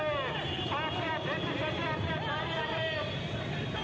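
A crowd of many people shouting at once, their voices overlapping, over a steady low rumble of motorcycle engines.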